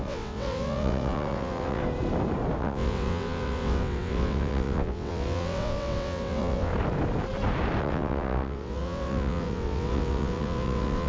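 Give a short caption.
Miniquad racing drone's four 2204 brushless motors and props, heard from the camera on board: a buzzing whine whose pitch swings up and down constantly with the throttle.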